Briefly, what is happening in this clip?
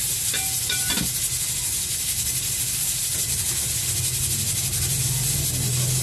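A steady hiss with a low hum, over a few soft clicks and small sounds of a person eating rice and fish with her fingers.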